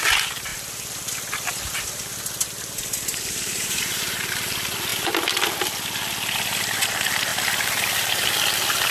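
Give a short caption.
Water spraying and running through a Gold Fox trommel.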